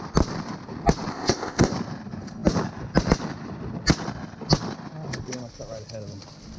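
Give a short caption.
Several shotguns firing in a ragged volley.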